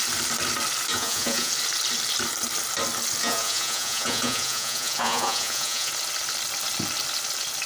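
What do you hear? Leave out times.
Freshly added tomatoes sizzling in hot oil with shallots, garlic and green chillies in a stainless steel pot, stirred with a wooden spatula that knocks against the pot now and then.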